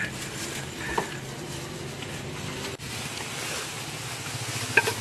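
A motor vehicle's engine idling nearby, a steady low hum with a fast, even pulse.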